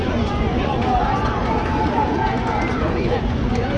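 Voices of people talking around a youth baseball field, overlapping and not clear enough to make out, over a steady low hum.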